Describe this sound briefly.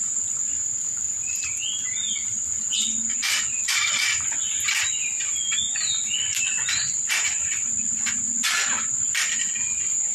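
A steady high-pitched insect drone.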